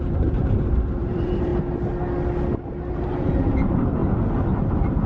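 Steady low rumble of the Taiheiyo Ferry Ishikari's machinery as the ship manoeuvres away from the quay, with a steady hum that cuts off about three seconds in.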